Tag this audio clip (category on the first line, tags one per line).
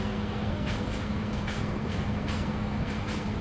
Soundscapes > Urban
grinding
machine
sbahn
industrial
sparks
railway
soundscape
clang
night
metal
Berlin
train
slow
maintenance
ambient
rail